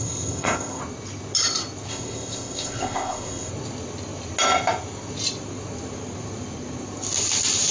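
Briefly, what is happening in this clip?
A handful of separate clinks and knocks of a steel spoon and a ceramic-coated frying pan on a gas burner as ghee is spread in the pan.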